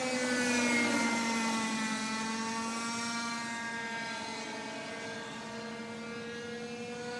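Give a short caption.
Radio-controlled model helicopter flying overhead: a high whine from its motor and rotor blades, its pitch wavering and gliding up and down as it manoeuvres.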